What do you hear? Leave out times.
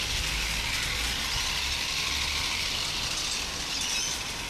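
Small live-steam tram, a tin toy converted to steam, running on garden-scale track.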